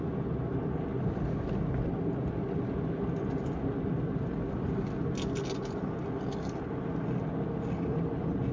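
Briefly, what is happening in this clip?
Steady engine and road noise of a car driving.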